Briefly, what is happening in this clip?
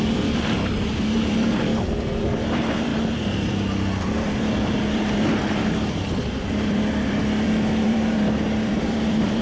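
Can-Am Renegade 800 ATV's V-twin engine running under way, its pitch stepping up and dipping several times as the throttle is opened and eased off.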